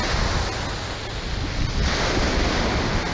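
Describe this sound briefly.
Surf and wind on a shingle beach.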